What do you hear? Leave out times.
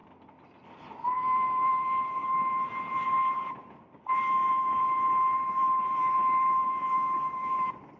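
Narrow-gauge steam locomotive hauling a coach train and drawing nearer, its running slowly growing louder.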